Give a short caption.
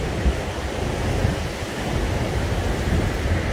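Wind blowing over the microphone outdoors: a steady rushing noise with a fluttering low rumble.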